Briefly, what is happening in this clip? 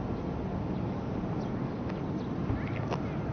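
Open-air ambience with short chirping bird calls, several in quick pairs, scattered through a steady background hiss.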